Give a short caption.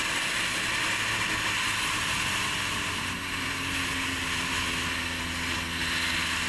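Motorcycle engine accelerating through the gears: its pitch climbs in each gear and drops back at each of several upshifts.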